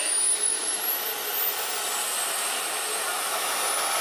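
Small turbine engine of a model jet whining as it rolls along the runway, with a thin high whistle that glides up and down in pitch. It grows louder about three and a half seconds in.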